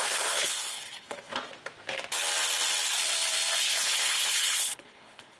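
Milwaukee cordless electric ratchet spinning out 10 mm bolts: a run that dies away about half a second in, a few clicks, then a second run of about two and a half seconds that cuts off suddenly.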